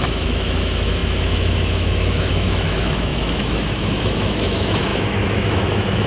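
Can-Am Outlander ATV engine idling with a steady low rumble. A thin high whine rises slowly in pitch throughout.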